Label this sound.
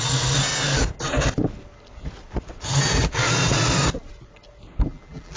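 drill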